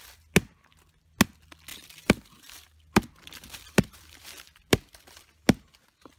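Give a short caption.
Homemade fixed-blade knife chopping into a dead log.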